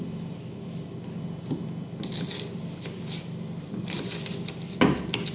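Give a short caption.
Knife cutting an onion on a wooden cutting board: irregular knocks of the blade against the board with softer slicing and scraping between them.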